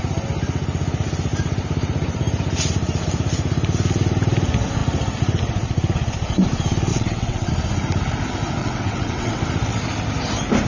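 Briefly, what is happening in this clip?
Loaded sugarcane truck's diesel engine running at low, steady revs as it crawls along a rough dirt track. A few sharp knocks or clicks come through.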